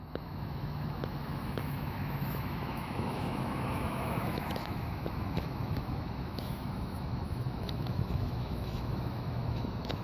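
An electric passenger train approaching head-on. Its low steady hum and rumble grow slowly louder, with faint light clicks every half second to a second.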